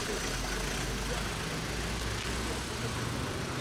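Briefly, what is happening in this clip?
A vehicle engine idling steadily, with faint voices in the background and a few light knocks.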